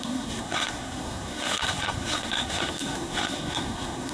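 A trail camera's nylon mounting strap being pulled through its buckle and cinched around a tree trunk: a series of short rasping zips and clicks, the sharpest just under two seconds in.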